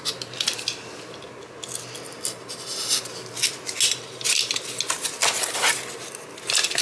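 Utility knife blade slicing through cardboard in short strokes, each a crisp scratch. The strokes come faster and louder in the second half as a section is cut free.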